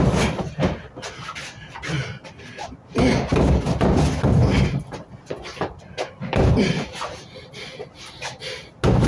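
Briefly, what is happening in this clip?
Gloved strikes landing on an Everlast freestanding punching bag: sharp thuds and slaps in quick combinations of several hits, with short pauses between the combinations.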